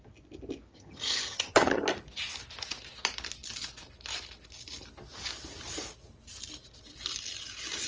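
Sheet of writing paper being torn and crinkled in a few rustling bursts, the loudest about two seconds in and another near the end.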